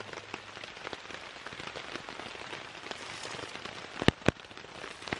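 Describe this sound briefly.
Steady rain falling in woodland and pattering on a tarp shelter: a dense hiss of fine drop ticks.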